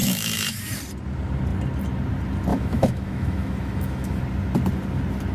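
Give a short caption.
DeWalt cordless impact wrench hammering in about six short bursts on the bolts of a truck's brake rotor hub. A steady low mechanical hum runs underneath.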